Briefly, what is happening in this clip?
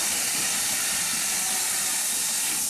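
Steady loud hiss of steam from a steam locomotive.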